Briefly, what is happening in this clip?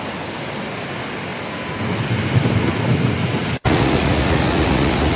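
Heavy monsoon rain pouring down in a loud, steady hiss.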